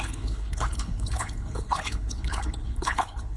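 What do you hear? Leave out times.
Irregular small wet clicks, drips and splashes of bath water in a sink, mixed with a baby macaque's chewing as it eats a piece of fruit.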